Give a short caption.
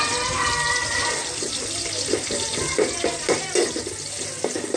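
A metal spoon stirring sliced onions in an aluminium pot, clinking and scraping against the pot many times over the steady hiss of the cooking.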